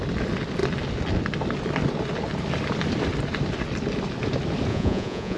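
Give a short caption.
Bicycle tyres rolling over a gravel path: a steady crunching hiss with fine crackles throughout.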